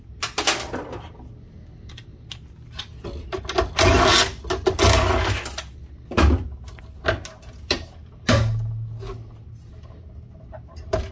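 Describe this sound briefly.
Intermittent clicks, knocks and scraping of hand tools and metal parts being worked inside a sheet-metal instrument chassis, as a lab pump is pried apart.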